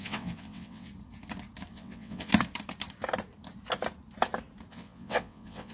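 Dry straw fire in a clay chulha crackling, with irregular sharp pops and clicks, the loudest about two seconds in.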